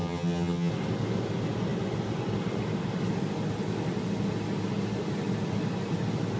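Steady drone of a vehicle's engine and road noise, heard from on board while it drives along at an even pace.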